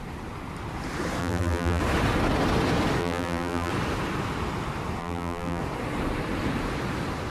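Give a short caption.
Ocean surf.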